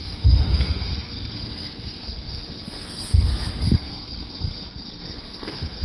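Crickets chirping steadily in a high, even pulse, with a few dull low thumps from handling around the saddled horse.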